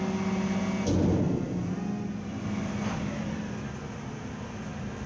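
Dennis Eagle refuse truck's engine and hydraulics running with a steady hum, and a single loud metallic clunk about a second in, after which it runs a little more quietly.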